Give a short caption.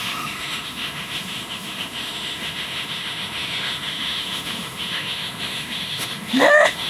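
A steady, high chirring of insects.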